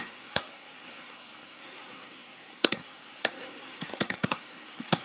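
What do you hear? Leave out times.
Computer keyboard being typed on: sharp key clicks in irregular short runs.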